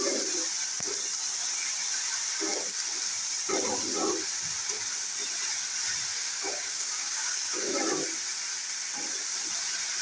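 Chopped okra sizzling in hot oil in a wok: a steady frying hiss, broken now and then by short scrapes of a metal spatula stirring the pieces.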